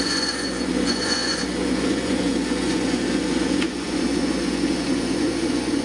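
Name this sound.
bench grinder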